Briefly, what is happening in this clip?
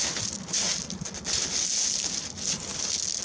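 Loose shingle crunching and rattling as pebbles shift under feet and wheels, a dense hiss of tiny clicks.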